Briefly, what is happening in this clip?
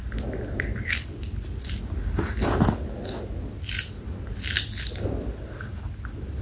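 Baby macaque biting and chewing a piece of raw green vegetable: faint, irregular crunches.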